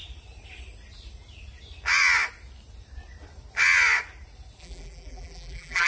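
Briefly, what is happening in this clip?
A hungry tame crow cawing loudly again and again as it is hand-fed, begging for food.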